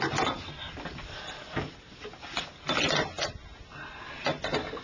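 Scattered sharp knocks and clatters with a quieter shuffle between them, from gear being handled on a small fishing boat while a cod is landed; the loudest knocks come about three seconds in.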